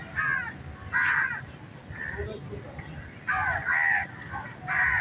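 Crows cawing faintly in the distance, a series of short harsh calls roughly one a second.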